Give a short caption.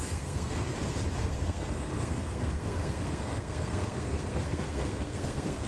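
Freight train cars, covered hoppers and boxcars, rolling steadily past close by: a loud, continuous rumble and clatter of steel wheels on the rails.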